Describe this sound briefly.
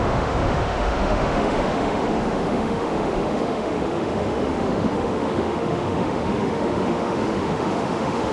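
Shallow mountain stream rushing steadily over a rocky riffle.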